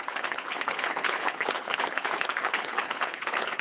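Room full of people applauding steadily, a dense patter of many hands clapping.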